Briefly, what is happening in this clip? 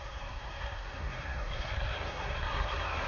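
A train approaching.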